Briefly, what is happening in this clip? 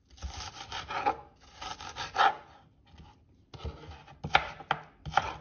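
Kitchen knife cutting a peeled onion on a plastic cutting board.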